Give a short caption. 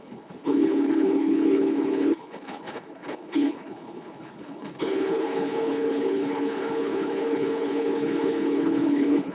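Live steam locomotive's whistle sounding a chord of several tones in the grade-crossing pattern: two long blasts, a short toot.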